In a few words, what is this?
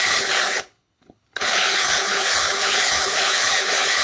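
cordless drill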